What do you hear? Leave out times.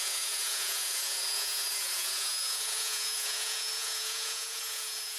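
Angle grinder fitted with a nearly worn-out flap disc, grinding the corners of a metal tractor drawbar.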